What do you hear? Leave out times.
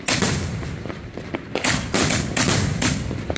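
A 200-shot aerial firework rack firing.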